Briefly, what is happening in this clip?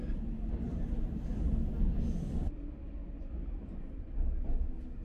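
Metro train heard from inside the car: the traction motors' whine rises in pitch as the train pulls away.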